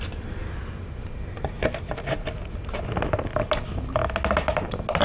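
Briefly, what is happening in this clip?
Handling noises from unpacking.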